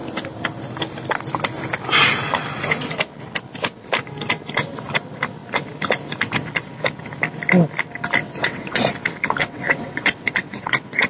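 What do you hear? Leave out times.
A puppy lapping milk from a paper plate.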